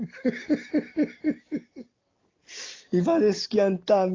Speech > Solo speech
Manolo Laugh
My friend Manolo is laughing after hearing a joke from some friends, so funny :D. In the last part he said like "guys you make me laugh a lot", in Tuscan Italian slang ( mi fate schiantà mi fate). Recorded with my mobile phone
smile, happy, humor, laughing